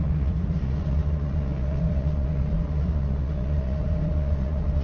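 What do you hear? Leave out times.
Cabin noise of a Bombardier Innovia APM 100 rubber-tyred people-mover car under way: a steady low rumble with a constant hum.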